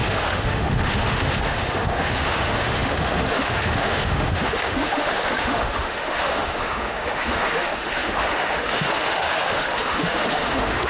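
Wind and small waves on open water: a steady wash of noise with a gusty low rumble, easing a little midway.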